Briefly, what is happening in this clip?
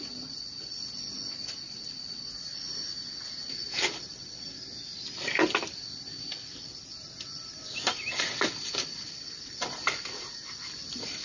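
Steady high-pitched drone of insects in the countryside.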